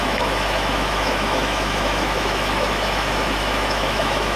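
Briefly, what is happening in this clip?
Aquarium air stone bubbling steadily, a continuous fizzing, crackling trickle of fine air bubbles rising through the water, over a steady low hum.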